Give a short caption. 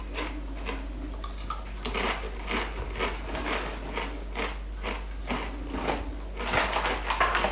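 A person biting and chewing potato crisps.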